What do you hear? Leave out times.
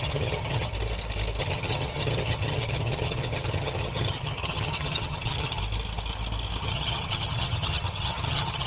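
1964 Corvette Sting Ray's 365 hp 327 V8 idling steadily through its exhaust, a deep even rumble.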